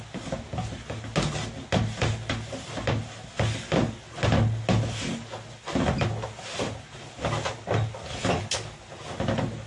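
Flour dough being kneaded by hand in a plastic bowl, the bowl knocking on a stainless-steel counter with each push. It makes repeated dull knocks, about two a second, with a short pause near the middle.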